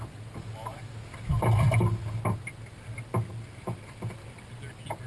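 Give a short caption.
Steady low hum of a bass boat's bow-mounted electric trolling motor, with scattered light clicks from a fishing reel as line is worked.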